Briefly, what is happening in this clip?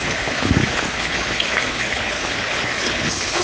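Flour-coated boneless chicken pieces deep-frying in hot oil over a high flame, their final crisping stage.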